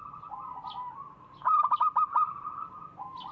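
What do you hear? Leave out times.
Zebra dove (perkutut) cooing.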